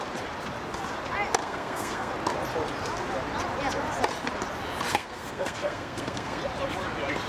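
Tennis practice rally: a handful of sharp racquet-on-ball hits spread through, over steady indistinct background voices.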